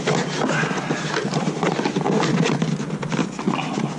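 Cardboard packaging being handled and pulled apart: irregular rustling, scraping and light taps.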